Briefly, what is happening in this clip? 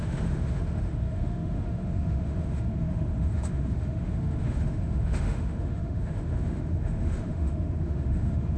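Jet airliner landing: a steady low rumble of engines and airflow with a steady whine.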